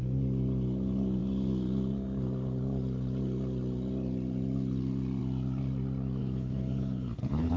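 Watercraft engine running at a steady speed. It drops briefly near the end and picks straight back up.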